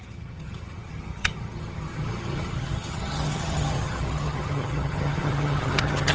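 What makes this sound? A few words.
vehicle engine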